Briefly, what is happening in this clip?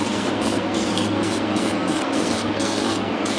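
Aerosol can of Easy-Off oven cleaner spraying in a steady hiss onto aluminium tubes, coating them to strip their red anodizing.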